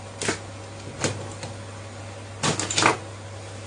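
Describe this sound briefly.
Hands handling small parts and tools at an opened laptop on a workbench.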